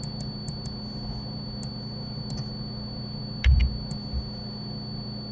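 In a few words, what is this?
mouse clicks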